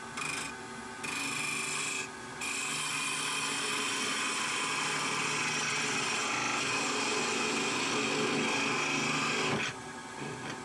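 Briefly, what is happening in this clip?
A round-nose scraper cutting into wood spinning on a lathe, a steady rasping scrape as shavings come off, over the lathe's low hum.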